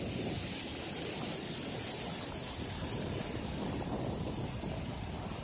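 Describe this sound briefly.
Steady rush of breaking waves and whitewater in an artificial wave pool.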